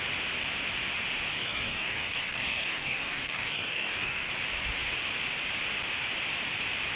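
Heavy rain falling steadily on the forest around the nest: a dense, even hiss.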